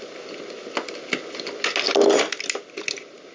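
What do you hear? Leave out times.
Small irregular clicks and ticks of a precision screwdriver working tiny screws and of fingers handling the plastic and metal body of a Canon Epoca camera.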